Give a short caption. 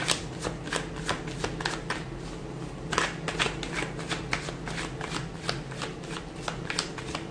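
A deck of tarot cards being shuffled by hand: a steady run of light card clicks and slaps.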